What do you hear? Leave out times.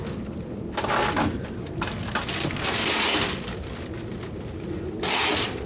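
Masking paper and tape being handled over a shutter.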